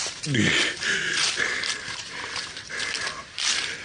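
Footsteps crunching and rustling through fallen leaves in an irregular run of steps.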